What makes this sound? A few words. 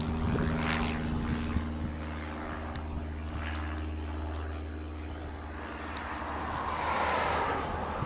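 engine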